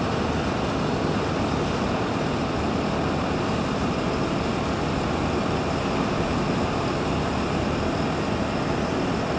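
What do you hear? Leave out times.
Covered hopper cars of a slow freight grain train rolling past on steel wheels: a steady rumble with frequent sharp clicks of wheels crossing rail joints.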